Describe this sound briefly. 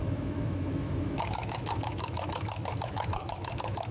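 Food being prepared in a restaurant kitchen.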